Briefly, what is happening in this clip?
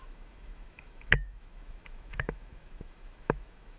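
Scattered sharp clicks and knocks, about five in all, from a tree climber's gloved hands working rope and rigging gear around a cut palm trunk.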